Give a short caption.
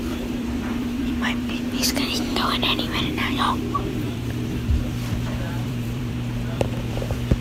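A boy whispering a few words, with pauses between, over a steady low hum.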